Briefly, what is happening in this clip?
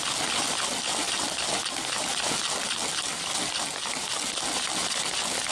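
A paper towel dampened with rubbing alcohol is being rubbed and scrubbed back and forth over a crinkly bag close to the microphone, making a continuous scratchy, crinkling rubbing sound. It is wiping old gasifier tar off the bag.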